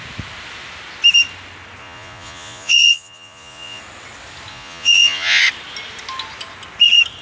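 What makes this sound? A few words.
parrot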